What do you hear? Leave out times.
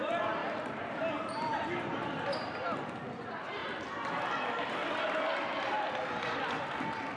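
Basketball being dribbled on a gym's hardwood floor under constant chatter and shouting from spectators.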